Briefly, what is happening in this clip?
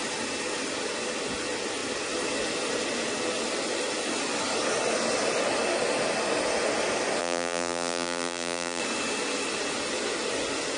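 Hand-held hair dryer blowing steadily on a dog's damp coat.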